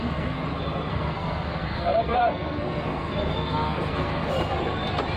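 A SEAT Ibiza's engine idling steadily under crowd chatter, with a brief loud call from a voice a little past two seconds in.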